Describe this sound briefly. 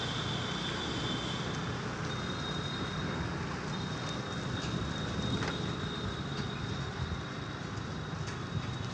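Motor vehicle on the move, a steady engine and road-and-wind noise.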